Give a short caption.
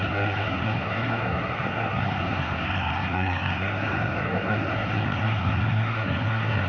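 Eicher tractor's diesel engine running steadily at a low, even speed, with the tractor stuck in mud.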